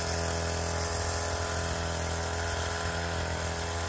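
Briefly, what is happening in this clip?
Two-stroke petrol engine of a motorized backpack sprayer running steadily at a constant speed.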